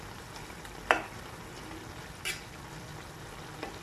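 Prawn and courgette curry sizzling steadily in a frying pan while a spatula stirs it gently, scraping and knocking against the pan three times, the sharpest about a second in.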